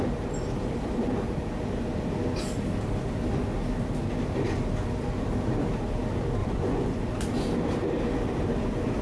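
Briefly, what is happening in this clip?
Taiwan Railways EMU800 electric commuter train heard from inside the car while running at speed: a steady rumble of wheels on rail under a constant hum, with scattered clicks.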